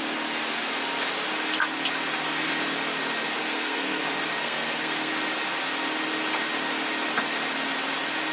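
Steady rushing air and engine noise on the flight deck of an Airbus A380 in its climb after takeoff, with a faint low hum. A couple of short clicks come about two seconds in and one near the end.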